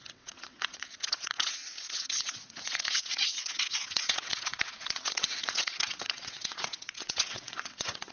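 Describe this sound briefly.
A Magic.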